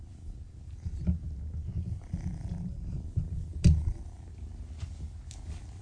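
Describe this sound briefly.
Domestic cat purring close to the microphone, a low pulsing rumble. A few sharp knocks cut through it.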